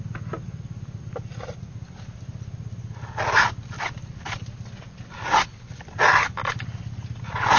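About seven short rasping scrapes in the second half, as a tapper's knife and hand work at the bamboo sap tube on a coconut flower stalk, over a steady low hum.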